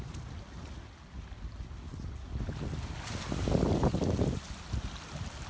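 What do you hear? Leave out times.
Wind buffeting the microphone: a low, gusty rumble.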